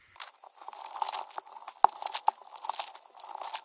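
Foil trading-card pack wrappers crinkling and cards rustling as they are handled and opened: a run of small crackles with one sharp click about halfway through.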